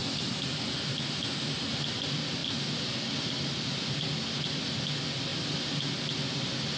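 Inspector Alert Geiger counter clicking irregularly, about two clicks a second, as it reads around 126–128 counts per minute against an air filter: a count well above the house's usual background of about 30, which the owner takes for radioactive contamination caught in the filter. Under the clicks runs a steady rushing noise.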